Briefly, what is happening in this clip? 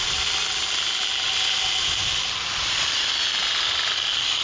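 Power tool sanding steel: a Makita angle grinder fitted with a belt-sander attachment. It runs in two long, steady stretches.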